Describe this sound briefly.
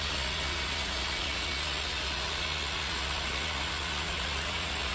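Wood-Mizer LT40 portable sawmill running.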